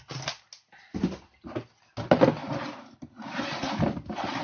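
A plastic tub and its paper packing being handled: a string of short rustles and scrapes, growing longer and denser in the second half.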